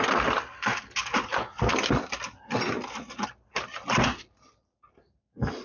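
A run of clattering knocks and thuds from parts and tools being handled, with a heavy thump a little past four seconds in and a last knock near the end.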